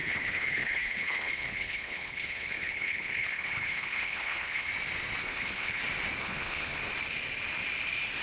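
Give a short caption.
Garden hose running water into a plastic 55-gallon drum through its top opening: a steady hiss with a thin whistle that creeps slowly up in pitch as the drum fills.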